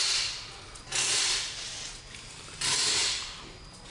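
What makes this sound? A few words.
breathing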